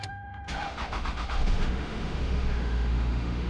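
Toyota RAV4's 2.4-litre four-cylinder engine started: a couple of clicks of the ignition key, the starter cranking for about a second, the engine catching with a brief rev, then settling into a steady idle. It is running really good on new spark plugs and ignition coils, with the cylinder 3 misfire cured.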